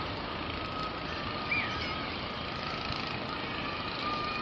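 Long Island Rail Road diesel passenger train, an EMD DE30AC locomotive pushing bilevel coaches, running at the station: a steady rush of engine and rolling noise. A thin high tone comes and goes over it every half second or so.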